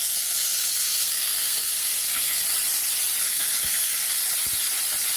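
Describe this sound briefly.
Seasoned chicken pieces sizzling in hot vegetable oil in a nonstick pot: a loud, steady frying hiss.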